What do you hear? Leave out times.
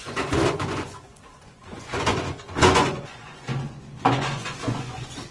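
Irregular metallic clanks and knocks as the parts of a sheet-metal tent stove and its chimney pipe sections are handled and fitted together. There are several louder clatters, with bursts of them in the later part.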